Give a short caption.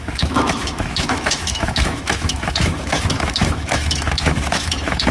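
Hydraulic pallet jack being pumped up under load: a rapid, irregular run of metallic clicks and clunks from the handle and pump, over a steady low hum.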